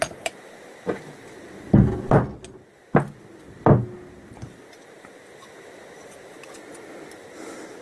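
Handling knocks from carburetor parts and tools on a workbench: a few light clicks, then four sharper knocks between about one and a half and three and a half seconds in, then only faint ticks.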